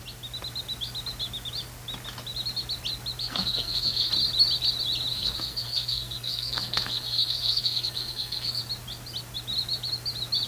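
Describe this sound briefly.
Day-old White Australorp chicks peeping.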